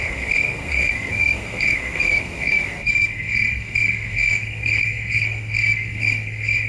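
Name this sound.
cricket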